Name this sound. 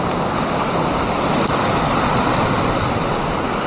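sea waves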